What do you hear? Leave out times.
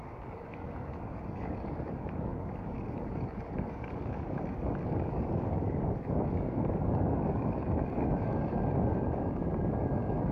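Wind rushing over the microphone and the wheels of an electric all-terrain longboard rumbling on the road while riding downhill, with a faint steady whine from the board's electric drive.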